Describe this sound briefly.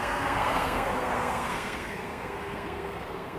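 CN container freight train rolling along the canyon, a steady rumble of railcars with a low tone held throughout.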